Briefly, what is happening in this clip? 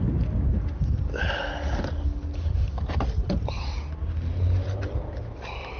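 Wind buffeting the microphone as an uneven low rumble, with a few sharp clicks and knocks of handling in the background.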